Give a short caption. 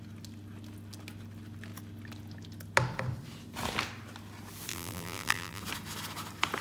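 Metal mesh sieve knocked and shaken against a pan while flour is sifted in: scattered clicks and knocks.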